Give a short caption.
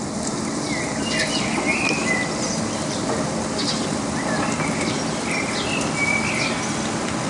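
Garden ambience: a steady background hum and hiss under scattered short chirps and calls of small birds, with a couple of faint clicks.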